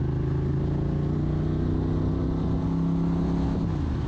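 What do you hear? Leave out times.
Moped engine running steadily under way.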